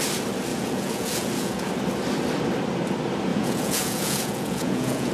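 Plastic sheeting and bags crinkling and rustling in several short bursts as large wrapped cutlassfish are handled and laid in a crate. A steady loud rushing noise runs underneath.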